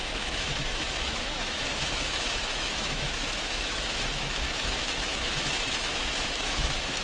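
Heavy rain drumming steadily on a car's roof and windshield, heard from inside the car, over the low rumble of the car driving on a wet road. A single dull thump about six and a half seconds in.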